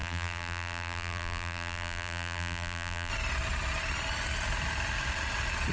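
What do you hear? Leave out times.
Corded jigsaw cutting through 2-by-2-inch aluminum square tube, its motor running steadily under load with its pitch wandering slightly, and a few short knocks along the way.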